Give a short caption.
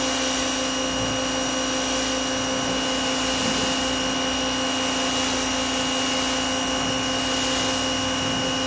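CAT-branded Active 1800 psi, 2.0 gpm electric pressure washer running steadily, its piston pump humming under the hiss of a wide 40-degree spray rinsing soap foam off a truck's bodywork.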